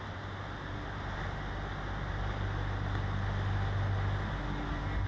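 Surf washing on a shore, a steady rushing, with a low hum swelling beneath it; the whole grows gradually louder.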